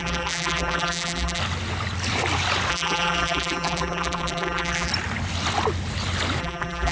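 Water lapping and sloshing over a steady low hum, with a few faint clicks.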